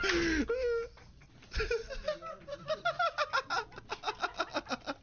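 People laughing hard, breaking into fast, even pulses of laughter from about halfway through.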